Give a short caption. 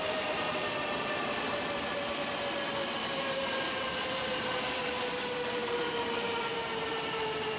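E2-series Shinkansen train arriving along the platform and slowing. A whine of several tones falls steadily in pitch over a running rumble as it decelerates.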